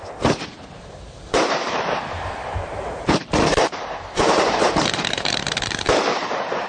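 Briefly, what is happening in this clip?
Fireworks display: a rapid, irregular series of sharp bangs from bursting shells with crackling in between.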